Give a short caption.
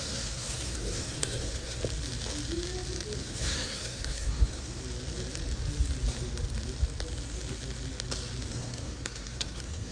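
Skewered chicken wings sizzling over charcoal in a shichirin grill, with a steady hiss and scattered sharp pops and crackles.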